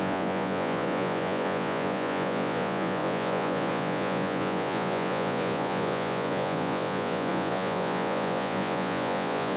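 Rushing mountain water, a steady even rush with no other sound over it.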